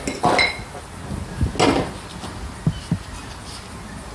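Metal parts of a partly dismantled SU carburettor knocking and clinking as they are handled and set down on the workbench: a short ringing clink about half a second in, a louder knock near two seconds, then a couple of light taps.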